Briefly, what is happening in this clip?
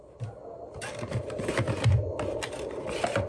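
Paper inserts and a cardboard box being handled: card and paper scraping, rubbing and rustling, with many short sharp clicks and taps.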